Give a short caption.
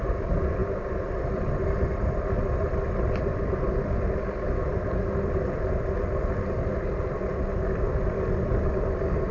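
Riding noise of an e-bike on a paved cycle path: wind on the microphone and tyre rumble, with a steady hum underneath.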